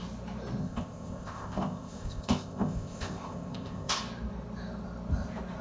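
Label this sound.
kitchen cabinets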